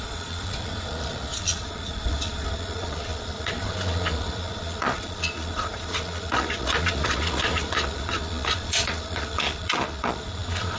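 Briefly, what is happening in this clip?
Metal spoon clinking and scraping against a small ceramic bowl while stirring gram-flour batter.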